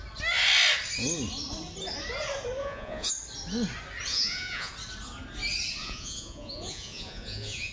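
A mix of birds chirping and squawking, with short calls overlapping one another; the loudest call comes about half a second in.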